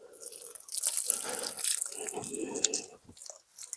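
Water pouring and splashing from a watering can onto garden soil, irregular and spattering, starting just after the beginning and tailing off near the end.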